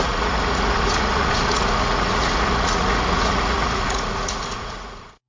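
A couple of sharp clicks, then a steady mechanical running sound with a low hum that fades out near the end.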